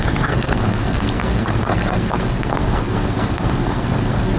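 Pet rabbit chewing a piece of strawberry: faint, quick, irregular clicks of nibbling and munching.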